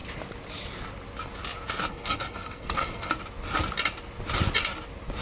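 Irregular soft knocks and rustles from a person moving and bouncing on a trampoline mat, picked up by a phone lying on the mat, coming about once a second towards the end.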